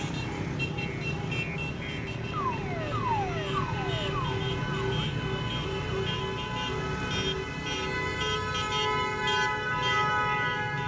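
Many car horns honking at once in overlapping bursts over the noise of slow traffic. A few falling, whistle-like tones sound about two and a half to four and a half seconds in.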